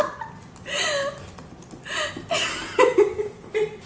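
People laughing in several short bursts, with a brief pause between.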